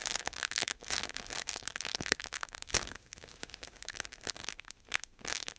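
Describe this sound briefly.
Foil blind-bag packet crinkling and crackling as hands twist and pull at its tough sealed top to tear it open by hand.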